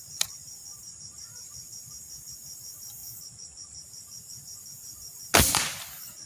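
A CO2 air rifle fires one sharp shot about five and a half seconds in, a short crack that dies away within half a second. Behind it, night insects keep up a faint, steady high-pitched chirping at about six pulses a second, and there is a small click near the start.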